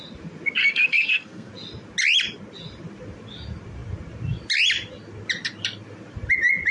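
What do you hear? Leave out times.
Cockatiel singing.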